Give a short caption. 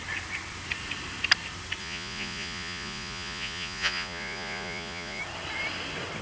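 Wild ducks calling on a lake.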